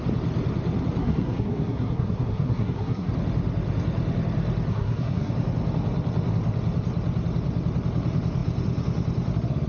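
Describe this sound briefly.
Honda Rebel 500 (CMX500) parallel-twin engine running under way.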